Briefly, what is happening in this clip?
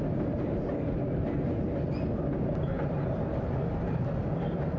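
Subway train running along the tracks, heard from inside the front car: a steady, loud rumble and rattle of wheels on rail, with faint short high squeaks now and then.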